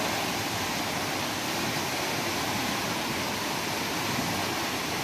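A river in flood: muddy floodwater rushing in a steady, loud torrent.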